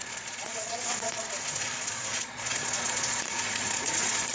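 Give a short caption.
Electric arc welding on steel reinforcing bars: the crackling, sizzling sputter of the welding arc, full of sharp clicks.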